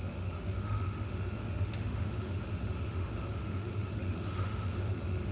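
Steady low hum of background room noise, with one faint click about two seconds in.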